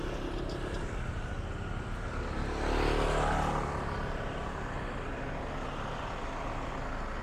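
Street traffic: a steady low hum of road vehicles, with one motor vehicle passing close and swelling louder for about a second around two and a half to three and a half seconds in.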